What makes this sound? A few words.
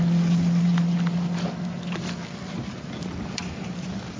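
trolling motor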